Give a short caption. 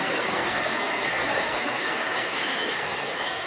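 Steady high-pitched insect chirping.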